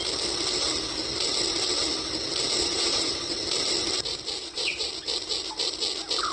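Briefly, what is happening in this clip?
Battery-powered toy steam locomotive running along its track.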